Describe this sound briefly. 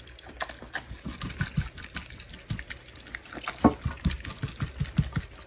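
Mini pig eating pellet feed that it wets into slop in a stainless steel bowl: fast wet chewing, slurping and smacking with many small clicks.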